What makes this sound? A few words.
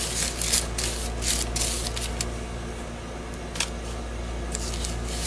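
paint applicator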